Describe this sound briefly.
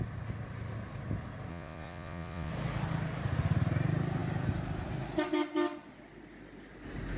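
Road traffic with heavy trucks driving past close by, their engines and tyres giving a low rumble that swells as one passes.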